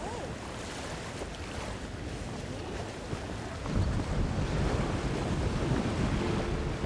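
Sea surf washing on a sandy beach, with wind. About four seconds in, low wind rumble on the microphone grows stronger.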